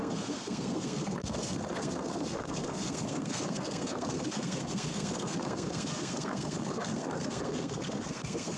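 Wind buffeting the microphone: a steady, loud rush and rumble.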